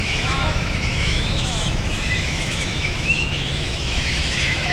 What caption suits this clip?
Soundscapes > Urban
Hundreds of flying foxes (acerodon jubatus) at Puerto Galera. (take 3) I made this recording at dusk, in Puerto Galera (Oriental Mindoro, Philippines) while hundreds (maybe thousands ?) flying foxes were screaming and started to fly. In the background, one can hear the noise and hum from the town. Recorded in July 2025 with a Zoom H5studio (built-in XY microphones). Fade in/out applied in Audacity.